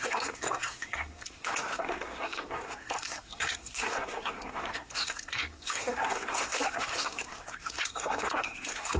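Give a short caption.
A hand sloshing and splashing through the water of a small, shallow stone-lined pond, stirring up the dirty water to clean it out.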